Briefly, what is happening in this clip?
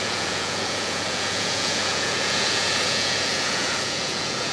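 Jet engines of an Airbus A330-300 airliner running as it taxis and turns on the runway.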